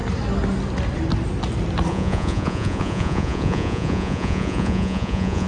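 Footsteps on paved street, short irregular taps over a steady low city hum, with faint distant voices.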